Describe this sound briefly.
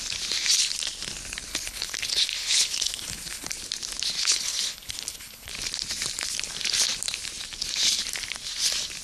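Rubber gloves on moving hands, rubbing and crinkling close to a binaural microphone: a soft, continuous rustle dotted with many small crackles.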